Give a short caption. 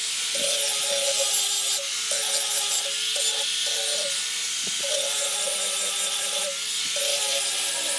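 Electric angle grinder running under load, its disc cutting into the steel of an old cleaver blade: a steady motor whine under the harsh hiss of disc on metal.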